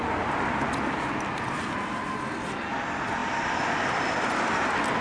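Steady engine noise with no clear beat, growing louder about four seconds in and then easing slightly.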